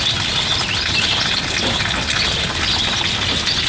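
Pouring rain falling steadily on a yard and wet pavement: an even hiss with no rise or fall.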